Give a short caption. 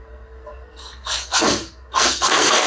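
Handling noise from a strip of camper corner trim being worked into place.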